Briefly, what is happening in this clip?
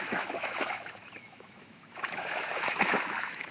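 A dog splashing through shallow pond water. There are two bouts of splashing.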